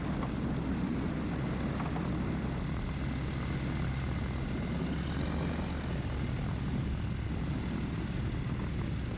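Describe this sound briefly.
Flexwing weight-shift microlight's engine and pusher propeller running steadily and loudly.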